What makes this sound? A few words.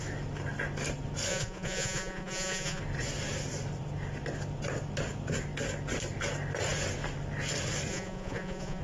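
spatula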